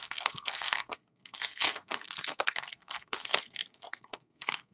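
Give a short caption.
Foil wrapper of a trading card pack crinkling and tearing as it is ripped open by hand, in a run of short crackling bursts with brief pauses between.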